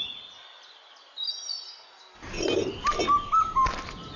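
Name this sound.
bricks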